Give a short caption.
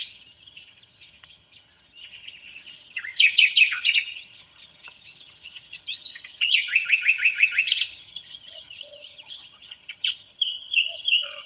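Songbirds singing.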